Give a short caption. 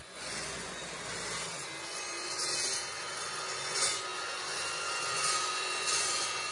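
Evolution 14-inch carbide-tipped (TCT) metal-cutting chop saw: its motor whines up to speed and runs loud.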